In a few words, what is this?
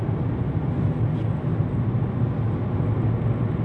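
car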